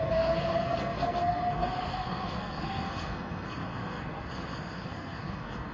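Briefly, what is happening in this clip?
c2c Class 357 Electrostar electric train pulling away.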